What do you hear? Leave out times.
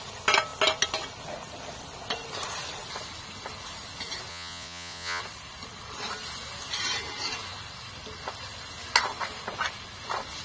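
Chicken frying and sizzling in a kadhai over a wood fire, a steady hiss, while a metal spoon stirs it, its strokes clicking and scraping against the pan again and again.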